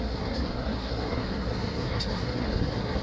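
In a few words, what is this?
diesel locomotive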